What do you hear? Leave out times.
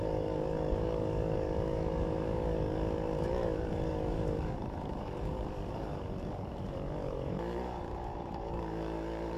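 Jawa 555 moped's 50 cc two-stroke single-cylinder engine running under way.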